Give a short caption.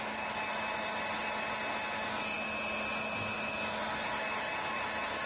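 A soft brush scrubbing a small circuit board gives faint scratching and ticks.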